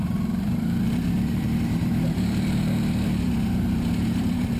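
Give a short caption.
Off-road vehicle engine running as it is ridden over sand, its pitch shifting with the throttle.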